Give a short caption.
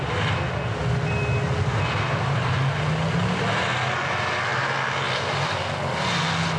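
Mud-bog trucks' big engines revving hard, the pitch climbing and falling again and again, as the trucks churn through deep mud.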